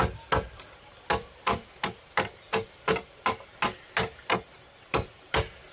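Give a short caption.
Machete chopping into a fresh wooden pole.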